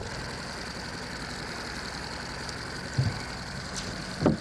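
Boat engine idling steadily, a low even hum, with two brief louder low sounds about three and four and a half seconds in.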